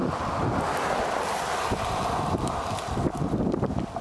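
Wind buffeting the microphone over the hiss of passing road traffic, the traffic hiss easing off in the second half.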